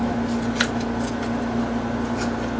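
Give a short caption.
Wooden popsicle stick stirring two-part clear casting resin in a plastic cup: faint scraping and scratching.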